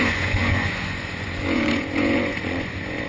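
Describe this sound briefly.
Motocross bike engine heard from the rider's helmet, revving up and down in repeated surges as it accelerates, shifts and backs off through the lap, with a few sharp knocks along the way.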